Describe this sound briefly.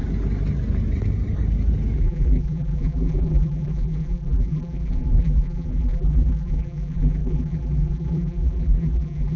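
Steady low engine and road rumble inside a car's cabin as it drives slowly over a rough dirt track.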